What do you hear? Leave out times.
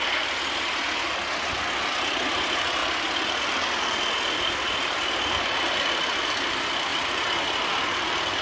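A 3.5 inch gauge live-steam B2 locomotive and its riding car running along miniature railway track, heard from the riding car: a steady rolling noise of wheels on rails, with a steady high-pitched ring over it.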